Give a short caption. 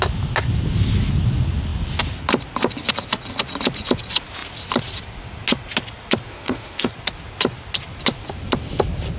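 Wood being chopped.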